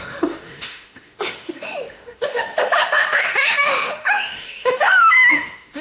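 A young boy laughing and giggling in short bursts that build to fuller laughter about halfway through.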